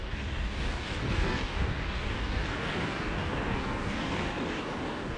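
Wind buffeting the microphone over sea waves washing against rocks. The low rumble and broad hiss run steadily, swelling slightly in the middle.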